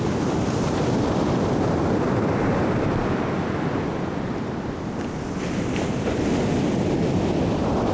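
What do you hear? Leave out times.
Ocean surf breaking and washing up the beach.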